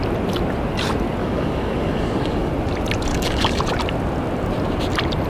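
Steady rushing noise of shallow sea water, with a few small clicks and one sharper click about five seconds in.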